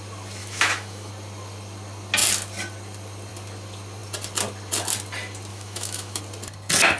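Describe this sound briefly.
Kitchen knife chopping onion and red chili pepper on a wooden cutting board.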